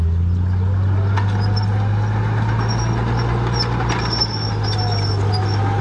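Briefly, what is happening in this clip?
Komatsu crawler bulldozer's diesel engine running hard as it pushes gravel.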